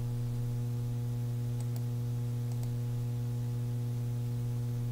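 Steady electrical mains hum on the recording, with a few faint clicks about two seconds in.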